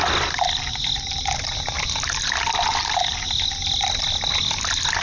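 Water from a small homemade water-pump model splashing and trickling out. It starts with a louder rush, then comes in surges about every one and a half seconds.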